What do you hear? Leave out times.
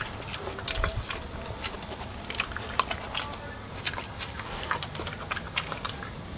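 European badger crunching peanuts.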